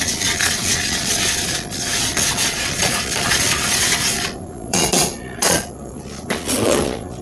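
A spoon stirring a thick cream, spinach and parmesan sauce in a stainless-steel skillet, a soft steady scraping. From about halfway through come a few sharp clanks of utensils against metal.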